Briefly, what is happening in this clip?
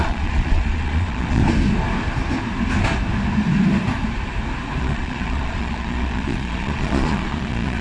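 Passenger train running along the line, heard from the rear of its last coach: a steady rolling rumble of the wheels on the rails, with a few sharp clicks scattered through it.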